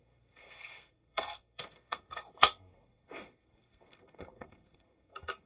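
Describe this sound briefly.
Clear plastic hopper and lid of a Niche coffee grinder being handled and fitted onto the grinder.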